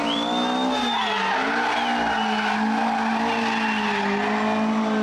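Rally car engine running hard at fairly steady high revs while the tyres squeal in a slide. The squeal is loudest in the first second and comes back fainter twice later.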